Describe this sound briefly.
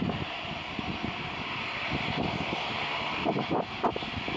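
Airbus A320's twin jet engines running at taxi power, a steady whine and hiss as the airliner taxis closer.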